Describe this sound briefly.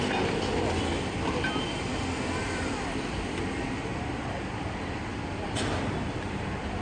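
Hydraulic excavator's diesel engine running steadily while the boom is lowered.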